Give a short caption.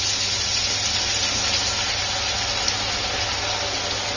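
Hot oil sizzling steadily as fresh strands of urad dal and rice dough are pressed into it to deep-fry jantikalu.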